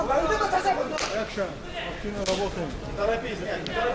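Three sharp smacks of strikes landing in a fight, a little over a second apart, over faint background voices.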